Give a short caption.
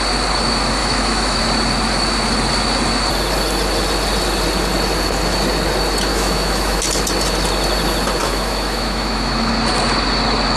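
Autumn insects trilling steadily in a high, unbroken tone over a steady sizzle of meat on a small charcoal grill.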